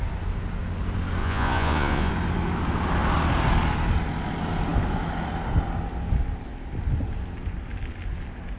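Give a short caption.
Wind rumble and road noise on a bicycle-mounted camera riding along an asphalt road.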